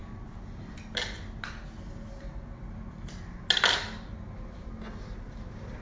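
A few short, light knocks and clatters as a plastic cake comb is handled at the counter, the loudest about three and a half seconds in, over a steady low room hum.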